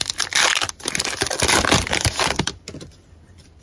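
The wrapper of a trading-card pack being torn open and crinkled as the cards are pulled out: a run of crackling rips that stops about three seconds in.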